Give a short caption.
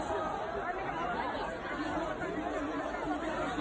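A large crowd of many voices talking and calling out at once, a dense, steady babble with no single speaker standing out.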